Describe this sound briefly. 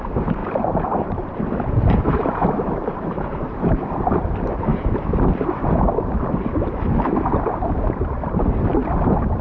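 Strong wind buffeting the microphone in a low, gusting rumble, with water splashing around a kayak.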